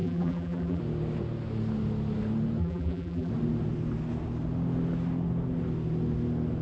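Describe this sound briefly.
Sea-Doo Fish Pro personal watercraft engine running at speed through waves.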